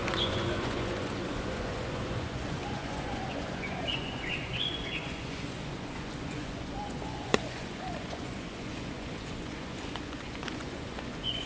中正區，Zhongzheng Dist., Taipei City - Sweeping the Road under the Rain.
Road sweeper worker cleaning city side walk with broom in rainy morning in Zhongzheng Taipei.
Zoom H2n MS